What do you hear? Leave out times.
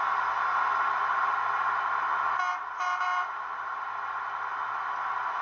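Roco HO scale Beilhack snow blower model's DCC sound decoder playing a steady diesel engine sound.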